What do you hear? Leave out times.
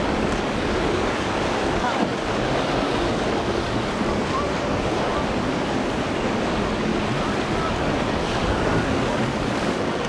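Rough surf and churning water breaking steadily, with wind gusting on the microphone.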